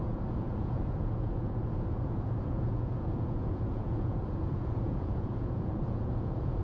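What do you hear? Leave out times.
Cabin noise of a 2021 Toyota RAV4 cruising at highway speed: a steady low rumble of tyres on the road.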